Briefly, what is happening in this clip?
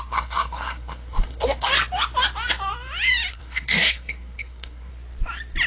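Hearty, high-pitched laughter.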